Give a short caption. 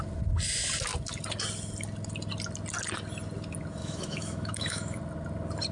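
Water dripping and splashing off a wet fishing handline as it is pulled in hand over hand.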